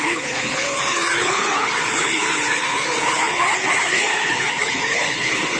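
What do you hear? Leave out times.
Several radio-controlled race cars running laps on a dirt oval, their motors rising and falling in pitch over and over as they speed up and slow for the turns, the pitches overlapping without a break.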